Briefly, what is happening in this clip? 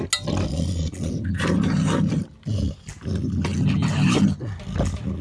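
American pit bull terrier growling in several long, low rumbles with short breaks while eating raw chicken from its bowl. It is a food-guarding warning: the dog is being touched during its meal.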